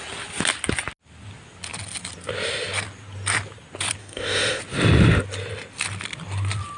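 Charred, ash-baked leaf wrapping crackling and crunching as fingers break it open and peel it back, in several short crinkly rustles, the loudest about four and a half seconds in.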